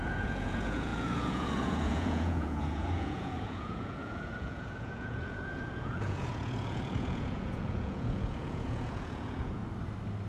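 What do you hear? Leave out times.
Fire engine siren wailing, its pitch sweeping down and up a few times as the engine drives off.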